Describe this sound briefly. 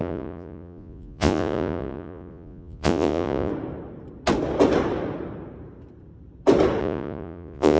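Glock 43x 9mm pistol fired shot after shot in an indoor range, each shot ringing off in a long echo.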